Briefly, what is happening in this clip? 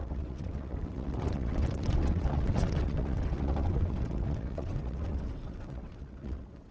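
Tyres crunching and crackling over a loose gravel and rock dirt road.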